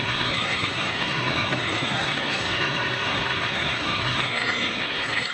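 A steady, dense mechanical rattling noise over a low hum, fading somewhat near the end.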